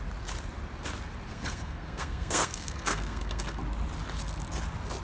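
Footsteps crunching on loose gravel at a walking pace, about one or two steps a second, with one louder step about two and a half seconds in.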